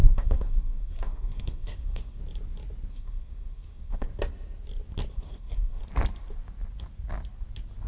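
Irregular small clicks and handling noise picked up by a handheld vocal microphone while the level controls of a vocal harmony pedal are adjusted, with a louder low bump of mic handling at the start.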